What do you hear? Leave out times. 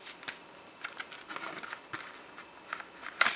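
Paper and card being handled: a CD single's sleeve and its paper inserts and photo card sliding, rubbing and rustling in short scrapes.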